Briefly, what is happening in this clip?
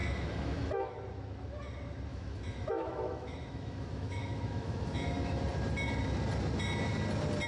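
Amtrak passenger train pulling into the station.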